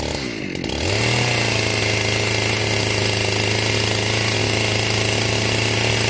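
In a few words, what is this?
engine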